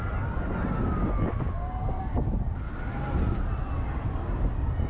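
Wind buffeting the microphone high up on a swing ride, a heavy rumble throughout. A thin wailing tone rises and falls slowly, like a distant siren, and comes back about three seconds in.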